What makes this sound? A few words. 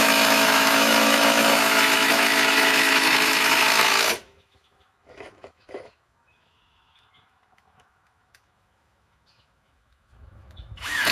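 impact driver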